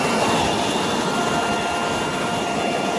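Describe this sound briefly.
Handheld leaf blower running at full speed with its nozzle jammed into a hole in a pumpkin, blowing out the pulp.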